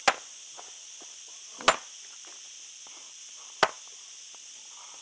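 A hand digging tool striking stony ground three times, about two seconds apart, with small knocks of stones and soil between the blows.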